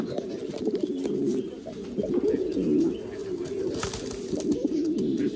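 Valencian pouter pigeon cooing: a continuous low, wavering, warbling coo, a cock courting a hen.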